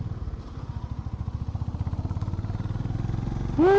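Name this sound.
motorcycle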